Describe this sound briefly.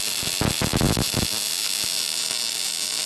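Electric arc welding on steel.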